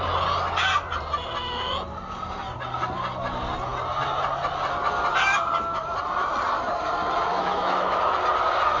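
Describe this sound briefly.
A flock of white laying hens clucking together in a continuous din, with a few short sharp sounds standing out over it.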